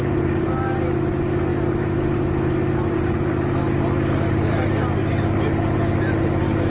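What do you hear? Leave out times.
Motorboat engine running steadily under way, a loud, even drone with several low pitched tones over the rush of wind and water.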